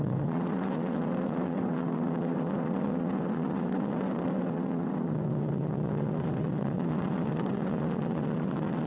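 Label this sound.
skateboard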